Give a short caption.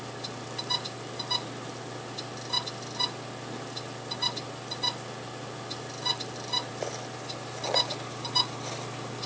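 Desktop computer tower giving short, high beeps over and over at a regular pace, with a steady low hum underneath and a couple of brief knocks.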